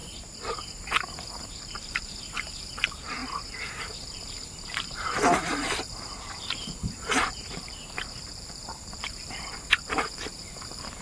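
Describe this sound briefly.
Close-up eating sounds: wet chewing, lip smacks and clicks as rice and fish are eaten by hand.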